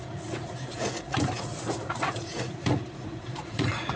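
Three sharp clicks of pliers working on a truck's wiring harness, over a steady low mechanical hum.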